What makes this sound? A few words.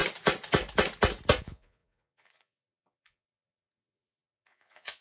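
CO2 launcher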